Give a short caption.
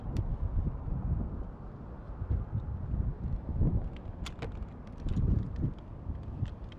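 Wind buffeting the microphone in repeated gusts, with the squeak and tick of a squeegee's rubber blade being drawn across window glass.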